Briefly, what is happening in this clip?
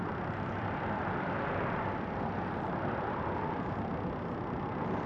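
Steady tyre and road noise from traffic on a highway bridge, an even hiss with no distinct events.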